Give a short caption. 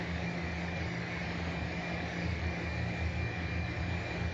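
Toronto Rocket subway train approaching through the tunnel toward the platform: a steady rushing rumble over a constant hum.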